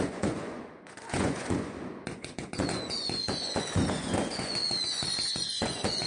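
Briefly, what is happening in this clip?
Aerial fireworks going off in a dense run of bangs and crackling, with shrill descending whistles in two spells.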